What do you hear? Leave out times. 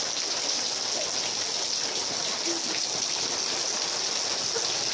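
Steady rain falling on a wet concrete patio and puddles, an even hiss.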